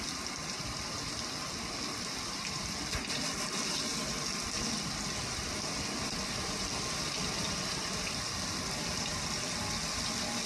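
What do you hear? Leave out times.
Water splashing steadily over a metal gas grill, spattering on the lid and streaming off the control panel in a continuous hiss.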